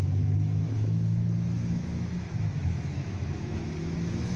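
City bus diesel engine running as the bus drives past and turns away, a steady low drone that eases off about halfway through.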